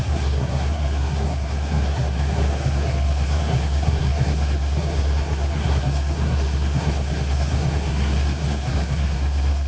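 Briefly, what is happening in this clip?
Freshly rebuilt Ford Falcon engine idling steadily on an engine run-in stand as it warms up to temperature.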